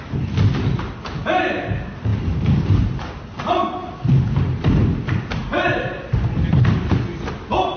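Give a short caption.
Karate drill of front kicks and lunge punches.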